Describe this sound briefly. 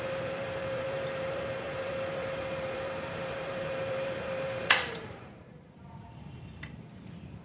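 Multipro MIG-MMA/TIG 160 A-SC inverter welder running with a steady fan hum and a high whine.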